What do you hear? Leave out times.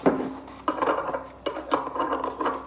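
A three-jaw bearing puller being worked to draw a bearing off a raw water pump shaft: a series of metal clinks and knocks, several sharp ones scattered through.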